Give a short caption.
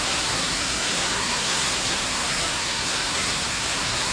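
Loud, steady rush of water tumbling over a stepped stone waterfall.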